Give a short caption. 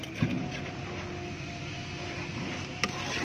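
Tamping rod rodding fresh concrete in a steel test-cylinder mould: scattered knocks and scrapes.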